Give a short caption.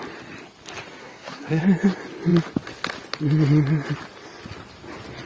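Footsteps of walkers on a dirt-and-gravel trail: a steady run of light crunches and clicks at walking pace.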